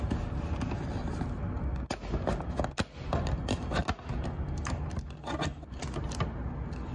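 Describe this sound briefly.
Hard plastic housing of a Medify MA-22 air purifier being handled.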